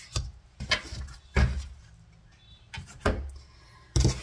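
Tarot cards being handled and laid down on a wooden table: about five short knocks and card slaps, the loudest about one and a half seconds in and again near the end.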